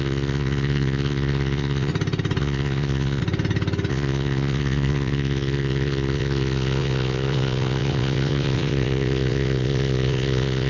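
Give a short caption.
Motorized outrigger boat's engine running steadily at cruising speed, with a rattly, hammering note, over the hiss of water rushing past the hull and outrigger.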